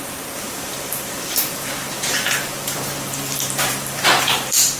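Raw lamb heart being bitten, torn and chewed: scattered soft wet squelches of teeth working through the raw muscle, with a sharp click near the end.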